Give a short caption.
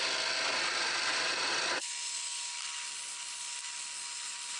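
Wood lathe spinning a small blank while a hand-held turning gouge cuts it.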